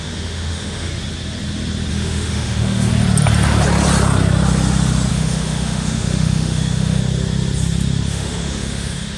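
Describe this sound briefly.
A motor vehicle passing.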